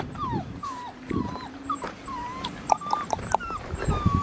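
Young blue merle Australian Shepherd puppy whimpering: a string of about ten short, high whines that bend up and down in pitch, with a longer drawn-out whine near the end, over a few dull low thumps.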